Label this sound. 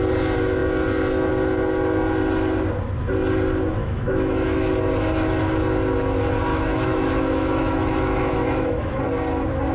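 train horn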